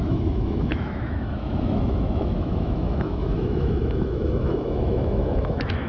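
Swollen, muddy floodwater rushing and pouring over a concrete ledge, a steady loud rushing that does not let up, with a couple of faint clicks.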